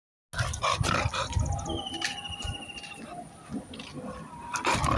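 Golden retriever puppy breathing and panting close to the microphone, starting about half a second in and getting louder near the end.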